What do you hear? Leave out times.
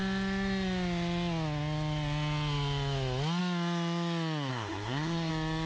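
Husqvarna 550 XP two-stroke chainsaw cutting a birch log.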